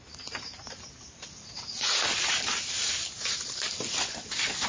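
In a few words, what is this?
rustling leaves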